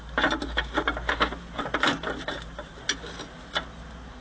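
Irregular small clicks and knocks as gloved hands handle the VW T2 bus's accelerator pedal at its broken hinge, whose pivot loops are worn away; the loudest knock comes about two seconds in.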